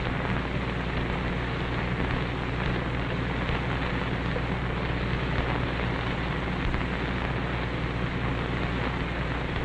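Steady hiss and low hum of a 1926 Vitaphone sound-on-disc recording, with no distinct sound event. There is one faint click about seven seconds in.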